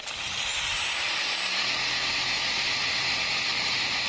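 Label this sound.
power tool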